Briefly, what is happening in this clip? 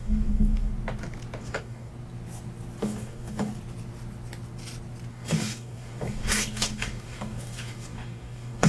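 Handling noise from trading cards and clear plastic card holders being moved on a table: scattered light clicks, scrapes and rustles.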